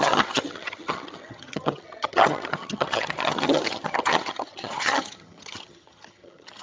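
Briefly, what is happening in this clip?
Clear plastic wrap crinkling and tearing in irregular bursts as trading-card packs are unwrapped by hand.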